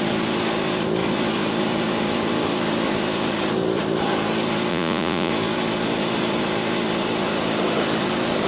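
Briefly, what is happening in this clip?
Pressure washer's motor and pump running steadily, with the hiss of its water jet.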